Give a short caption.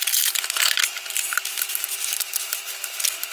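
Cardboard box and plastic-bagged accessories being handled while unboxing.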